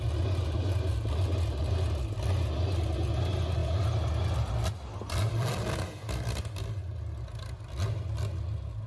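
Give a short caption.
Small-block Chevy V8 in a riding lawn mower running through its headers as the mower drives.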